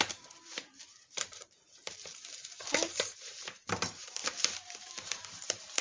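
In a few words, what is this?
bubble wrap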